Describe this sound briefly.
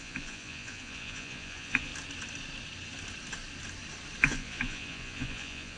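BMW R1150GS Adventure's flat-twin engine running steadily while riding a rough dirt track, with road and wind rumble.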